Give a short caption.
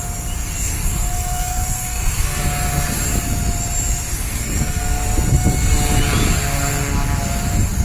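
Blade 180 CFX micro RC helicopter flying overhead, its six-pole 5800kv 3S electric motor and rotor blades giving a steady whine that wavers slightly in pitch.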